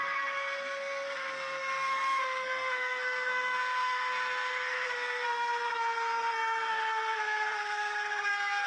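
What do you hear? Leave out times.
ESU LokSound 5 DCC sound decoder playing the BR 185 electric locomotive's traction-converter whine through the model's upgraded speaker. The whine is steady and falls in pitch in small steps, as the electric's motor sound does when the locomotive slows.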